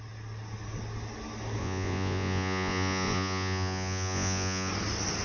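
Grand Central Class 180 diesel multiple unit passing through the station at speed: a steady low engine hum under rising wheel-on-rail noise that is loudest in the middle as the carriages go by, then eases near the end.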